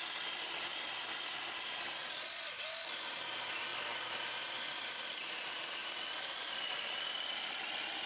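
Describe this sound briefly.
Small handheld electric chainsaw running continuously as it cuts through a cherry tree branch, its motor and chain whine wavering in pitch.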